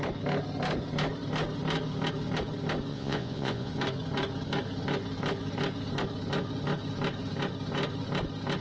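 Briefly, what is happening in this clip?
A large truck's diesel engine idling loudly and steadily.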